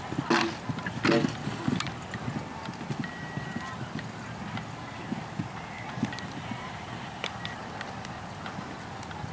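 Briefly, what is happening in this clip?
Hoofbeats of a horse cantering on grass, a scatter of dull knocks.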